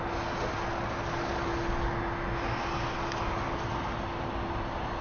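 Motor of a yacht's powered engine-room hatch running as the big deck hatch lifts open: a steady hum with one held tone over a wash of outdoor noise.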